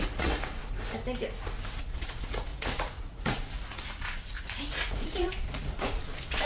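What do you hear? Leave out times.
Cardboard box being torn open by hand, its taped flaps ripping and rustling.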